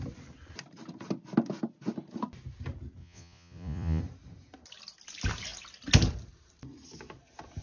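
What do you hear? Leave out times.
Plastic reverse osmosis filter housings being unscrewed with a plastic housing wrench and handled, giving scattered clicks, knocks and clunks of hard plastic.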